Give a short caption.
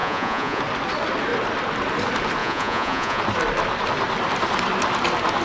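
Indistinct crowd chatter in a hall, a steady murmur of voices in which no words can be made out.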